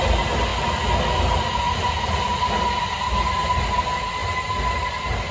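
Beijing Subway Line 8 train moving alongside the platform: a low rumble with a steady whine over it, getting gradually quieter toward the end.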